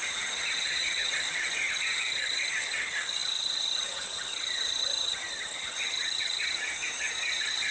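Insects trilling in a natural ambience: one steady high-pitched trill that breaks off briefly every second or so, over many quick short chirps.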